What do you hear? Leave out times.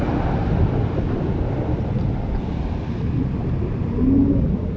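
Surf breaking and washing up a black volcanic sand beach, with wind buffeting the microphone.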